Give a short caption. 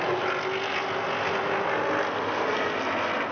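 A pack of pro truck race trucks running laps, their engines continuous and loud.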